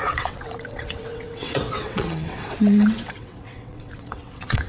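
A slotted spoon stirring and scooping oxtails and chopped vegetables in gravy in a slow-cooker crock: soft wet squishing with a few light clicks of the spoon against the pot. A short low voiced hum sounds about three seconds in.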